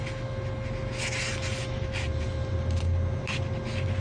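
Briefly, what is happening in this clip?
Thin plastic opening card scraping, rubbing and tapping against the Google Pixel 3's body, with scratchy rustles and a few sharp clicks.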